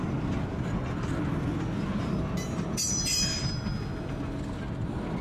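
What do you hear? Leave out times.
Railroad tank cars rolling along the track: a steady low rumble of wheels on rail.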